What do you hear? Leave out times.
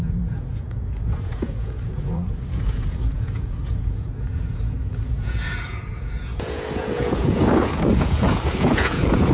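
Low, steady rumble of a car driving slowly, heard from inside the cabin.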